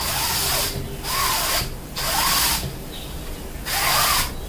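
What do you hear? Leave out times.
Wide flat varnish brush swept across a stretched canvas, about six strokes, each a short scratchy swish with a faint rising squeak.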